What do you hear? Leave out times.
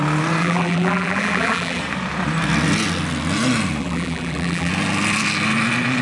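Off-road racing buggy engines revving hard as they come down a gravel track, the pitch rising and dropping over and over with throttle and gear changes.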